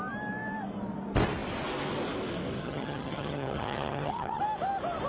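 Fighter jet making a low, fast pass: its noise arrives all at once with a sharp crack about a second in, then carries on as a steady jet rush. People cry out near the end.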